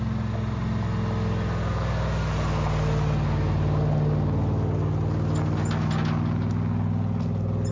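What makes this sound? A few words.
pickup truck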